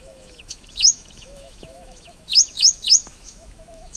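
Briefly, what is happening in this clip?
Birds calling.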